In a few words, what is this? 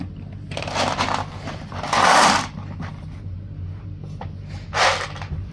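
plastic bag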